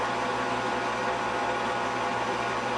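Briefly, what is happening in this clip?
Steady mechanical whirring hum of a film projector running, with several fixed tones over a hiss and no change in level.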